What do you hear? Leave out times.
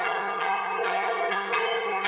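Swinging church bells of a five-bell peal tuned diatonically in E-flat, ringing together in a full peal.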